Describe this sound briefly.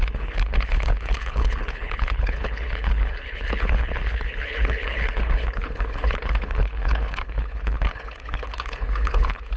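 Cyclocross bike ridden over bumpy grass and dirt, heard from a handlebar-mounted camera: continuous rattling and clattering of the bike and mount, with tyre noise and a low wind rumble on the microphone.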